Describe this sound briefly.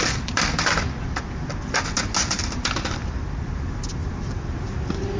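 Skateboard wheels rolling on concrete in spells, with sharp clacks of the board's tail popping and the deck slapping down during flatground tricks.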